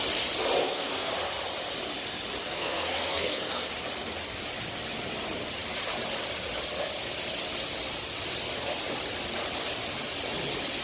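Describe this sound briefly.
High-pressure spray wand at a self-service car wash, jetting water onto a car's body and the wet floor with a steady hiss of spray. The noise swells and eases a little as the jet moves.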